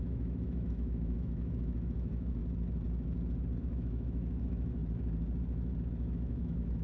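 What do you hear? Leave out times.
Sport motorcycle engine idling steadily, heard close up from the bike itself.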